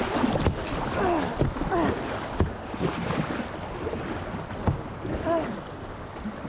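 Rushing whitewater around a kayak on a river, a steady hiss of water with wind on the microphone, broken by a few sharp knocks, and brief faint voices calling in the distance.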